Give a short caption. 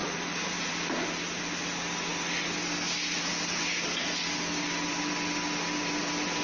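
Packaging machine humming steadily, with scattered clicks and knocks of trays and parts being handled on it and a few short hisses.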